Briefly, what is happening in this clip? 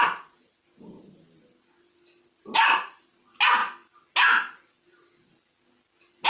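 A puppy barking: about fourteen short, sharp barks in quick clusters of two or three, with brief pauses between the clusters.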